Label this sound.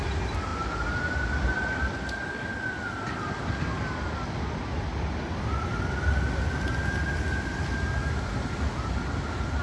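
siren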